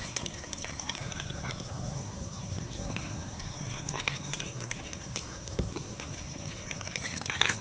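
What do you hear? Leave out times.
A calico cat eating raw fish.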